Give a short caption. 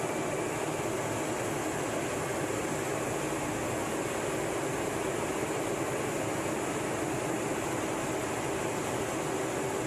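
Steady in-flight cockpit noise of an F/A-18 Hornet: engine and rushing-air noise with a steady hum, even in level throughout.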